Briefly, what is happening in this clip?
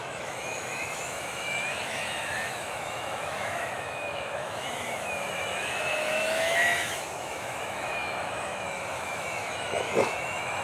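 Electric motor and propeller of a small RC foam flying wing whining in flight, its pitch wavering up and down as the throttle changes and the plane passes back and forth.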